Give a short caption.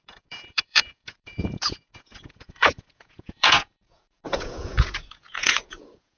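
Irregular sharp clicks, knocks and short rustles of hands at work: plastic cord being pulled tight to fasten a lid onto a steel-mesh IBC cage of firewood.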